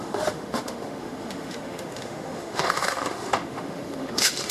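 Kitchen handling sounds: a plastic cutting board scraped and tapped over a stainless steel mixing bowl as chopped scallions are pushed off it, with scattered light knocks and a short, crisp burst near the end.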